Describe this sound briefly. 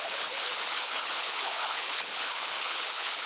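Hailstones falling steadily in a storm, a dense, continuous patter of many small impacts on the ground and nearby surfaces.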